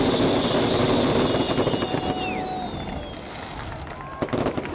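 Stadium fireworks going off: a loud hissing spray with whistling tones that slide down in pitch, turning to crackling about two seconds in, with a few sharp bangs near the end.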